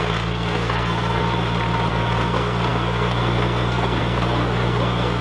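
LPG-powered Yale forklift's engine revved up and held at a steady high speed as it strains to drive out of deep mud it is stuck in.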